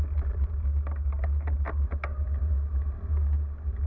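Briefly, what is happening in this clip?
Steady low rumble of wind and road noise on a bicycle-mounted action camera's microphone while riding, with a few sharp knocks scattered through it.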